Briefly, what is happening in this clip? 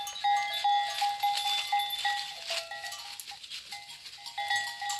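Goats browsing on cut leafy branches: leaves and twigs rustling and crackling as they pull and chew. Short, clear ringing tones of steady pitch repeat throughout.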